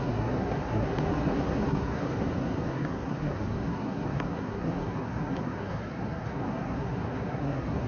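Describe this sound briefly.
Steady city traffic noise: a continuous even rumble of road traffic with no single vehicle standing out.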